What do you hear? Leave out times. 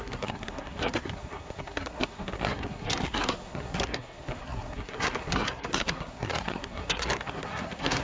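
Wind buffeting a microphone held out of a train window at speed, in irregular gusts over the steady running noise of the train.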